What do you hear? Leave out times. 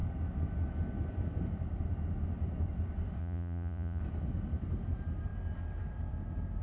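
Diesel locomotive running as it moves slowly away.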